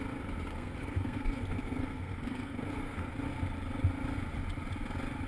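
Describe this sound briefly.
Dirt bike engine running steadily at low revs while riding over slickrock.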